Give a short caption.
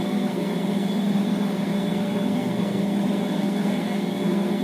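Steady low electrical hum over a faint hiss: quiet room tone, with no sound from the work itself.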